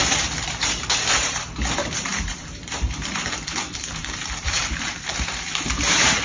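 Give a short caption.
Mini goldendoodle puppies playing among plush toys: scattered light clicks and scrabbling of paws on the hard floor.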